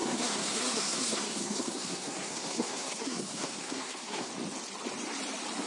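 Several swimmers splashing hard as they swim freestyle down a pool: a steady rush of churning water.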